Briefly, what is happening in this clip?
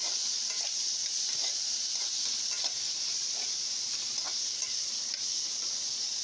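Chopped vegetables sizzling in hot oil in a kadhai, stirred continuously with a spatula that scrapes and taps against the pan. The sizzle is a steady hiss, with irregular light scrapes through it.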